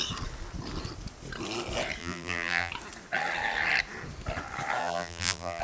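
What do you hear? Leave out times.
Animal cries at a leopard's kill of a warthog piglet.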